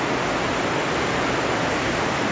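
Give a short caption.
Loud, steady rushing noise like static hiss, spread evenly from low to high pitches.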